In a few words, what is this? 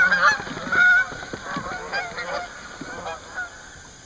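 goose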